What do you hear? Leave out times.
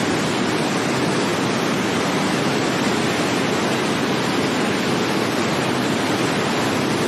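Waterfall: a steady, unchanging rush of falling water, fullest in its deep lower part.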